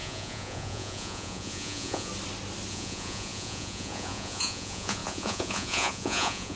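Kitchen clatter: a run of sharp clicks and knocks as a plastic takeaway box of braised goose feet is handled and packed, starting about halfway in over a steady background hum.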